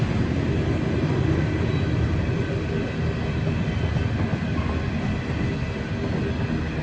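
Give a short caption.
Covered hopper cars of a freight train rolling past: a steady, loud rolling noise of steel wheels and trucks on the rail, with a fast rattle running through it.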